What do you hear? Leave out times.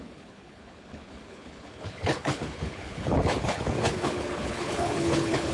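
Tokyu 9000 series electric commuter train pulling into a station, growing steadily louder as it nears.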